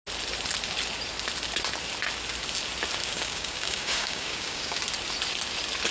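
Open wood campfire crackling, with scattered sharp pops over a soft steady hiss.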